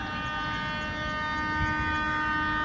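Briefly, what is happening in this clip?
Crows cawing repeatedly over a low steady rumble.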